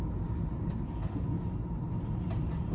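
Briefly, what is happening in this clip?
Passenger train running: a steady low rumble of the carriage in motion, with a thin steady whine and a few faint clicks over it.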